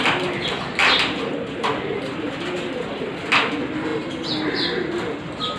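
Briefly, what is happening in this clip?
A flock of domestic pigeons cooing, several birds overlapping in a continuous low, wavering burble.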